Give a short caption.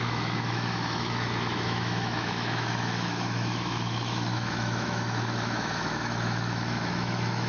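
Diesel tractor engines, a Massey Ferguson among them, running hard together as they pull and push a heavily loaded sugarcane trolley: a steady, loud, low drone that holds constant throughout.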